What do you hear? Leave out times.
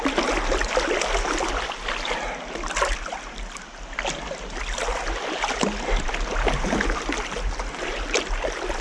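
Shallow river water splashing and sloshing in irregular strokes, as from steps wading through the Big Sur River, over the steady rush of the flowing stream.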